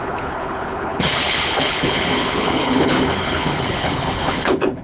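Pneumatic sliding door of a diesel railcar closing: a loud hiss of air starts about half a second in, runs for about three and a half seconds and ends with a thud as the door shuts. The railcar's engine idles steadily underneath.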